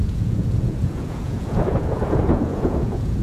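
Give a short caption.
Steady rain with distant rolling thunder: low rumbles swell and fade several times over the constant rain.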